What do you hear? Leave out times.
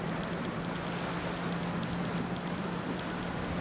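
Ocean waves breaking and surf washing, with wind on the microphone.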